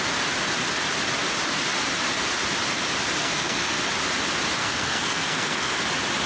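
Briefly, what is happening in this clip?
Water from a small waterfall rushing and splashing down a rocky cascade into a pool, a steady, even rush that does not change.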